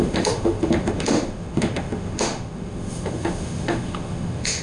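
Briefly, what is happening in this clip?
A small metal hand tool clicking and ticking against the little nails that hold an accordion's bellows as they are worked loose and pulled out. The clicks are irregular and sharp.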